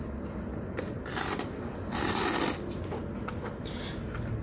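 Hands handling and rubbing a corrugated cardboard mailer box, giving two short scraping rustles about a second in and again a second later, the second louder.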